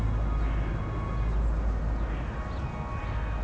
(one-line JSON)
{"title": "Weststraße, Schkeuditz, Deutschland - about occupation of public acoustical space", "date": "2018-02-12 15:25:00", "description": "Zeitiger Nachmittag nahe dem Stadtzentrum Schkeuditz. Vögel, Mülltonnen, Flugzeug, Autos, Straßenbahn, Menschen, Blutooth-Beschallung etc.\nAufgenommen während eines Soundwalks im Rahmen eines Workshops zur Einführung in die Klangökologie am 12.Februar 2018 mit Lea Skubella und Maxi Scheibner.\nZoom H4n + Røde NT5.", "latitude": "51.40", "longitude": "12.22", "altitude": "115", "timezone": "Europe/Berlin"}